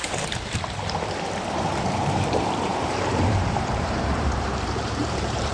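Shallow creek water rushing over rocks, under a heavy low rumble on the microphone that builds about half a second in and grows a little louder.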